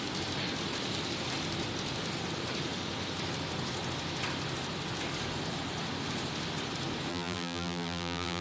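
Steady whirring noise of a room full of washing machines and tumble dryers running, with a faint low hum underneath.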